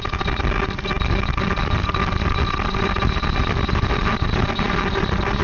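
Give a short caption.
Automatic shower-cap (bouffant cap) making machine running: a loud, steady mechanical clatter of rapid clicks over a low motor rumble.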